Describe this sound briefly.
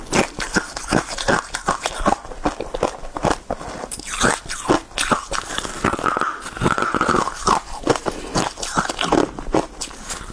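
Close-miked biting and chewing of sugar-coated, mermaid-tail-shaped candies: an irregular run of sharp crunches throughout.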